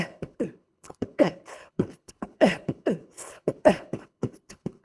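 Vocal percussion under a cappella singing: short voiced notes that slide down in pitch, in pairs about once a second, with mouth clicks and hissy strokes between them keeping the beat.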